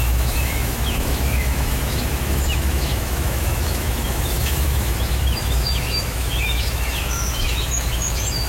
Soundscapes > Nature
Light Rain - June 2025
Recorded with an iPhone XR. Birds were loud as hell this time around.